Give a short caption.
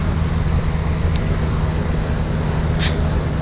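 Steady low motor hum.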